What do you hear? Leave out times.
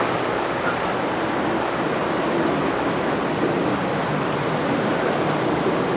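Steady rushing of flowing river water, an even wash with no breaks.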